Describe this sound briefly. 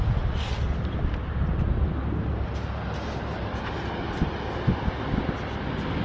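Wind buffeting the microphone over surf and water.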